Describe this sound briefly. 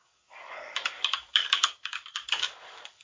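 Typing on a computer keyboard in quick bursts of key clicks.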